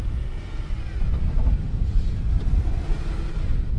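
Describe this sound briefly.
Two pickup trucks' engines, a Ford Super Duty and a Toyota Tundra, running under load as the Ford pulls the Tundra out of deep sand on a tow strap.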